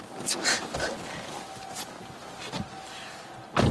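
A car door slammed shut, heard from inside the cabin: one loud thud near the end, after a few seconds of light rustling and small knocks as the driver climbs out. The cabin goes quiet once the door is shut.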